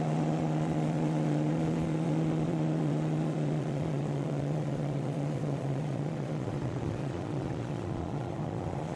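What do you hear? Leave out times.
1967 Century Arabian wooden runabout's inboard engine running at speed, over the rush of its hull and spray.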